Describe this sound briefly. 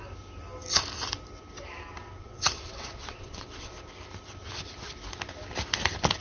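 Baseball cards being slid into a clear plastic binder sleeve: soft rustling and crinkling of the plastic pocket.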